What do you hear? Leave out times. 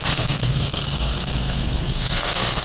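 Hot pan of bread upma sizzling as lemon juice is squeezed in by hand.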